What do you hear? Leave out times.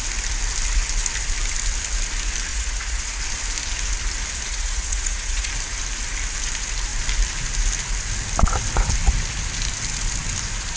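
Steady thunderstorm rain hissing, with a few sharp taps.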